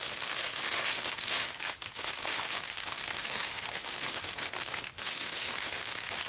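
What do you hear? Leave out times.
Clear plastic bag crinkling as it is handled.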